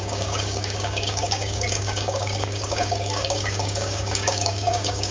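Aquarium filter trickling water, with a steady low hum underneath. Faint rustles and small clicks of pothos leaves and coir fibre being handled.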